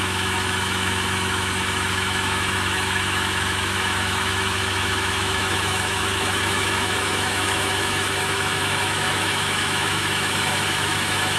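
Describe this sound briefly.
Adams pulsed electric motor generator running with its generator output short-circuited: the spinning rotor and pulsed drive coils make a steady electrical hum.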